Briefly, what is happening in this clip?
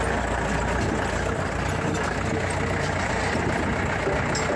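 Jeep engine running as the vehicle drives over a rough dirt track, with occasional short knocks and rattles.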